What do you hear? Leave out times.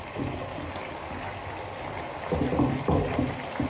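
Chicken pieces frying in oil in a karahi with a faint steady sizzle while they are turned over.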